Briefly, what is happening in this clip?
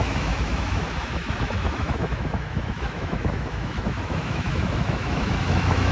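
Wind rushing and buffeting over the microphone of a moving motorcycle, with a steady low rumble of engine and road underneath.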